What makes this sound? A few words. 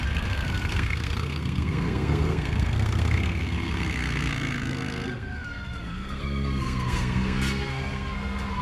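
siren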